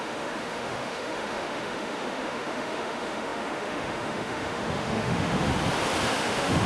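Strong wind rushing over the microphone, joined from about four and a half seconds in by the growing low rumble of an approaching Boeing 737-800 jet on final approach, the whole getting steadily louder and more gusty.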